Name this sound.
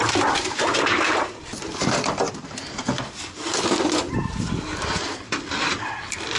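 nail gun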